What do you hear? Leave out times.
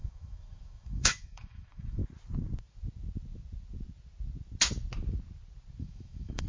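Umarex Gauntlet .25-calibre PCP air rifle firing.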